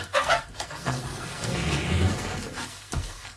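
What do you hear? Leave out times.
Handling noise from a handheld phone being swung around.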